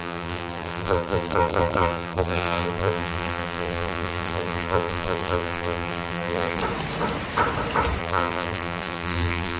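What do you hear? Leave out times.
A few knife chops through onion on a wooden cutting board.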